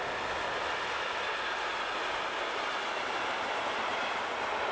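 Container freight train rolling past, its wagons making a steady, unbroken noise of wheels on rails.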